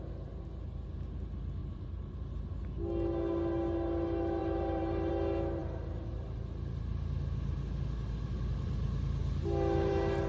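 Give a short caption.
Approaching CSX freight locomotive sounding its multi-note air horn in repeated blasts.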